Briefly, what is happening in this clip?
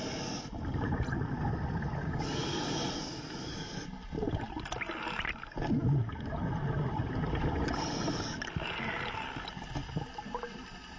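Scuba diver breathing through an Atomic regulator underwater.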